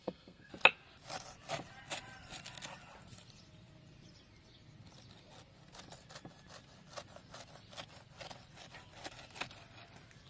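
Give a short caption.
Chicken pieces deep-frying in oil, sizzling steadily, with a few sharp taps of a spatula against the pan.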